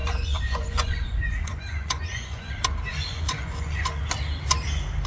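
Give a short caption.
Steel spanner clicking and scraping against the fuel line union on a tractor's mechanical fuel lift pump.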